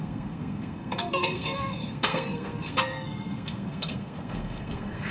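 Small stainless-steel toy pots, lids and utensils clinking against each other as they are handled. A string of sharp metallic clinks with brief ringing starts about half a second in.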